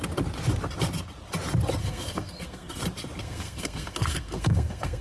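Handling noise from a hand working a battery cable connector behind a plastic trim panel, pressing its red release button to unplug it: irregular soft knocks and clicks with light rustling, the loudest knocks about one and a half, four and four and a half seconds in.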